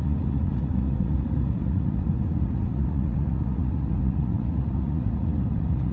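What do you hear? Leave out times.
Steady low rumble of an airliner cabin in flight, engine and airflow noise heard from inside at a window seat, holding at an even level.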